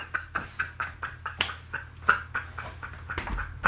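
Breathy, wheezing laughter: a run of short panting exhalations, several a second, trailing off after a loud laugh.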